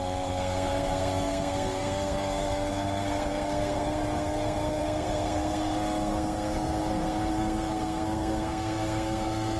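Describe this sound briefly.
Brushcutter engine driving a bicycle's rear tyre by friction, held at full throttle.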